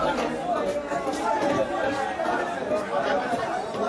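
Chatter of many voices, with short knife scraping strokes as the scales are scraped off a large rohu fish.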